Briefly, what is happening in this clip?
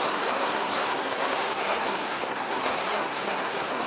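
Steady rush of water along the hull of a passenger ferry under way, with no break or change.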